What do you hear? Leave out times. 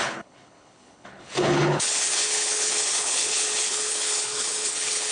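Wire-feed (MIG) welder arc on steel.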